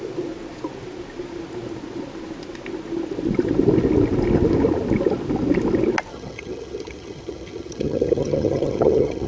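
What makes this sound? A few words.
scuba bubbles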